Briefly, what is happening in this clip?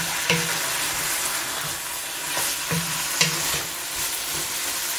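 Sauce sizzling in an enamel pot while it is stirred with a wooden spoon, with a steady hiss throughout. The spoon knocks against the pot's side several times.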